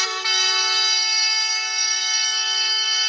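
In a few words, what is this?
locomotive horn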